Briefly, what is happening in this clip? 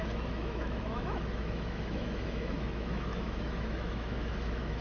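Steady low rumble of a car idling, heard from inside the cabin, with faint voices in the background.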